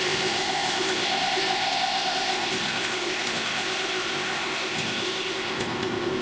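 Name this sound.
motorcycle engine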